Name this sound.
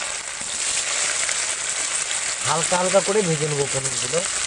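frying food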